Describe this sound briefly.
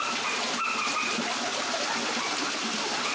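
Jungle ambience: a steady high-pitched insect whine over an even rushing background, with short bird chirps repeating several times.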